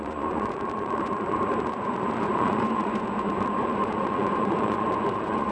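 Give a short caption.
Steady road and tyre noise with engine hum, heard from inside a car's cabin cruising on a freeway, with a thin tone that drifts slowly in pitch.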